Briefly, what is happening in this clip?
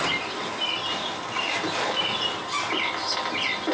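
Birds chirping outdoors, short scattered high chirps over a steady background hiss.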